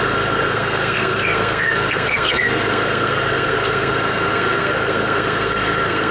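Steady hum of an idling car engine. About a half to two and a half seconds in come a handful of quick bird chirps.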